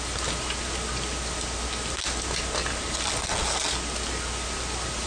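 A foil trading-card pack being torn open: one sharp crackle about two seconds in, then a short run of softer crinkles. The rest is near silence.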